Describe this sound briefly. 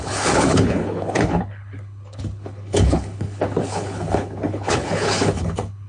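Cardboard shipping box being pulled open by hand.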